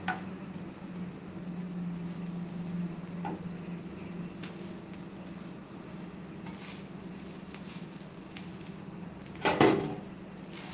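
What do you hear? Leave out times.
Slotted spatula knocking and scraping on a flat dosa griddle (tawa) as the folded dosa is moved: a few light knocks.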